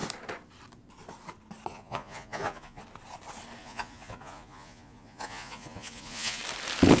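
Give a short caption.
Packing tape on a cardboard box being slit with a thin metal pick and torn open, in scratchy bursts and clicks.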